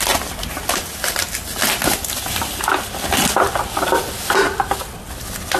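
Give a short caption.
Plastic bubble wrap and shrink-wrap crinkling and crackling in irregular bursts as tins of cat food are handled and pulled out of it.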